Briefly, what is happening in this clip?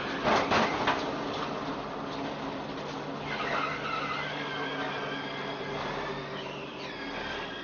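Onboard sound of a NASCAR racer's V8 engine running hard.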